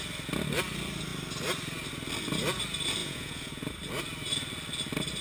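Several off-road dirt bike engines running at low speed in a group, with short rises in engine pitch about once a second as throttles are blipped.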